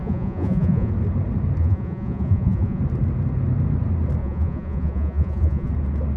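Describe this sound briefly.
Steady road noise heard inside a car cruising at highway speed: a low rumble of tyres and engine with a little hiss, its low drone shifting slightly a couple of times, and a few faint ticks.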